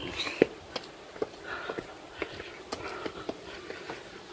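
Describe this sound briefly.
Footsteps on concrete steps as people climb a stairway, a scatter of short sharp scuffs and taps, with faint snatches of talking in the background.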